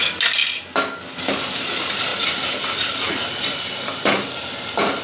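Masala of tomatoes, spices and ginger-garlic paste sizzling in oil in a pressure cooker while it is fried and stirred, with a metal spoon knocking and scraping against the pot: several sharp knocks in the first second and a few more near the end.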